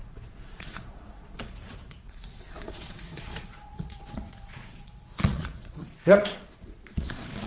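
A large cardboard box being handled: faint rubbing and light taps of hands on the cardboard, then two louder short scraping rustles, about two-thirds of the way through and near the end, as the box is tipped over.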